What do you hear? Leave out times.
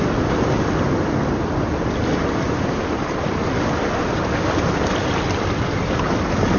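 Ocean waves and wind.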